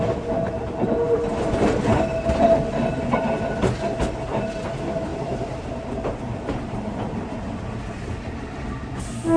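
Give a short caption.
Ueda Kotsu Moha 5250-series round-window electric railcar running, heard through the car window.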